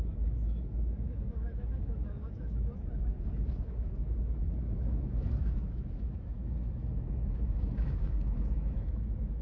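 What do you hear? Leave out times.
Vehicle driving along a rough sandy desert track: a steady low rumble of engine and tyres that holds at the same level throughout.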